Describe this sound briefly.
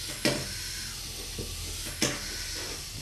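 Clockwork of a wind-up toy frog whirring steadily.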